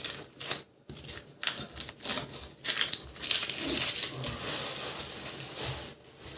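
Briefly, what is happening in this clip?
Plastic bag rustling and crinkling as onions are taken out of it, with irregular knocks and clicks of onions set down on a wooden cutting board.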